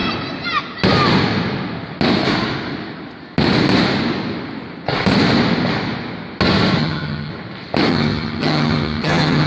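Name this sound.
fireworks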